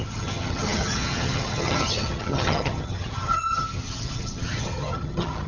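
Sherp all-terrain vehicle's diesel engine idling with a steady low hum. A short high beep sounds about three and a half seconds in.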